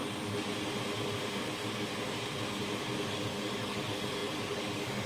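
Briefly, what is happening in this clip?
Steady airy whir with a constant low hum, from a hot air rework station blowing hot air onto a chip to melt its solder so that it can be lifted off the board.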